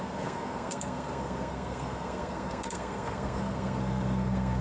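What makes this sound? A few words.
keyboard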